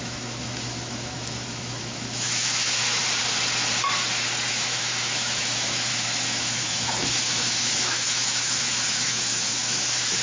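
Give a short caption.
Onion-and-tomato masala frying gently in a stainless steel pan.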